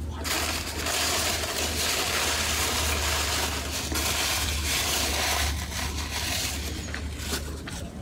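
Aluminium foil takeaway tray crinkling and rustling as food is picked from it by hand, a continuous crinkle for about five seconds that stops before the end, over a steady low hum.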